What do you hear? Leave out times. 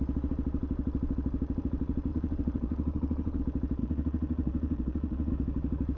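2016 Suzuki DRZ400SM's single-cylinder four-stroke engine running at low revs while the bike rolls slowly, its firing pulses an even, rapid beat.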